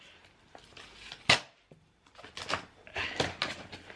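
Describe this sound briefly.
Cardboard box being opened by hand.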